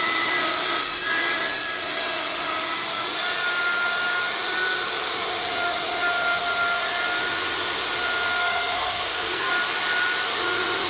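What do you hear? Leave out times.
An electric power tool working wood, running with a steady whine.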